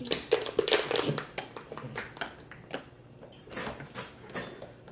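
Irregular clicks and crackles of a thin plastic water bottle crinkling as a toddler grips it and drinks. The crackling is densest in the first second or so, then comes in scattered bursts, with one sharp click near the end.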